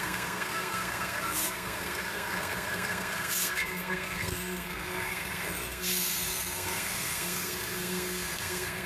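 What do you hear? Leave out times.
CNC milling machine's end mill cutting a metal block under flood coolant: a steady machining whine over the spindle's hum and the hiss of the coolant spray.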